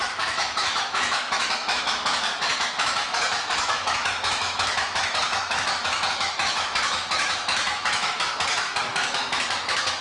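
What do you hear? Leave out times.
Yamaha Road Star Midnight's air-cooled V-twin running steadily through aftermarket Freedom exhaust pipes, a fast even train of firing pulses.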